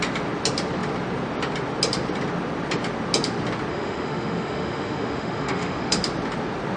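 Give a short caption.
Steady running noise of workshop machinery.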